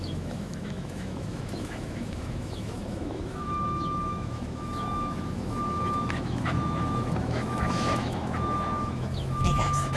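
A vehicle's reversing alarm, starting about three seconds in: a steady high-pitched beep repeating a little faster than once a second over a low engine hum.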